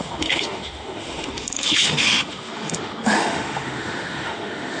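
River water flowing steadily, broken by a few short, sharp noises: one about half a second in, a cluster around two seconds, and a click and another burst near three seconds.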